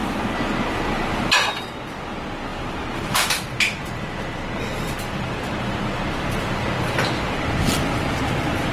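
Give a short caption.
Kitchen knife chopping green leaves on a cutting board: many quick, irregular taps of the blade against the board over steady kitchen background noise.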